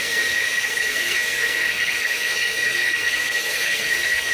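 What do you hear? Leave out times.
EFCO TD-2.02 portable lathe running and single-point machining a flange: a steady high whine with a hiss that holds at one pitch throughout.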